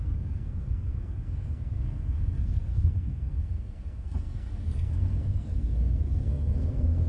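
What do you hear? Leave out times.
Road noise inside a moving car: a steady low rumble of engine and tyres.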